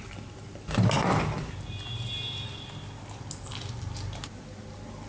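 Close-miked eating: a loud bite about half a second in, then quieter chewing and mouth sounds.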